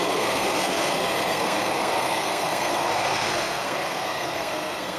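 Empty freight train's wagons running past on the rails and drawing away, the noise fading steadily as the last wagon goes by.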